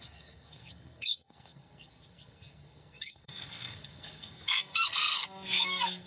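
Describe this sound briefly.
Chickens clucking.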